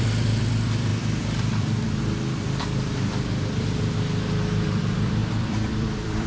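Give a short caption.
Car driving.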